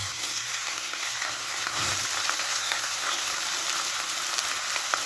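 Chopped onion sizzling in a little vegetable oil in a frying pan: a steady hiss with small crackles.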